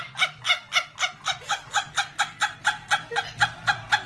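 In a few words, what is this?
laughter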